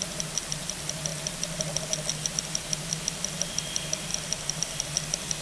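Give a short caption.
Muffled underwater sound picked up inside a sealed fishing-line camera as it is towed over the bottom: a steady low hum with a fast, even, fine ticking above it.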